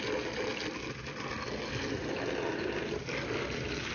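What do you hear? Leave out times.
Water from a garden hose spraying onto and splashing off black textured plastic motorcycle body panels, a steady rushing hiss with a couple of brief knocks.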